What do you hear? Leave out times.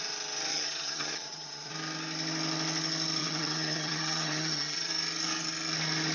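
Wood lathe spinning a maple crotch blank while a turning tool cuts into it: a steady hiss of wood being cut, over a low hum that comes and goes with the cut.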